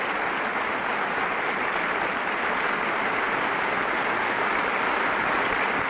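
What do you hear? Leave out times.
A large audience applauding steadily without a break.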